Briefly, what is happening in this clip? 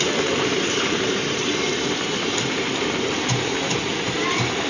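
Hot oil sizzling steadily in a deep fryer, with scattered sharp crackles.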